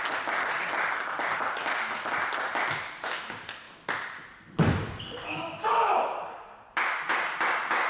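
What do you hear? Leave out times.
Table tennis rallies.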